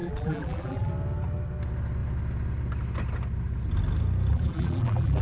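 Chevy S-10 Blazer's 4.3-litre V6 running, heard from the open door opening, then getting louder about four seconds in as it pulls away.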